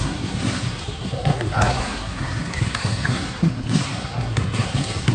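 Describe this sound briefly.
Basketball bouncing on a hardwood court in a large, echoing sports hall, mixed with players' indistinct voices and calls.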